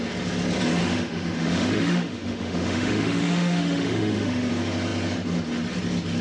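1932 Austin Seven's 747 cc side-valve four-cylinder engine running just after starting, its revs rising and falling as the throttle is blipped. It stops near the end.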